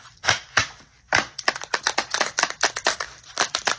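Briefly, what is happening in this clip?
Acrylic fake nails tapping in a quick, irregular rat-a-tat.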